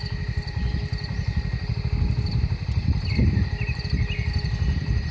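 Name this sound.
insects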